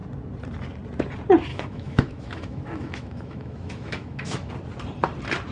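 Sticker sheets and plastic sleeves being handled and flipped through: irregular rustling and light clicks, with a sharper click a little after one and a half seconds in. A brief pitched sound comes about a second in.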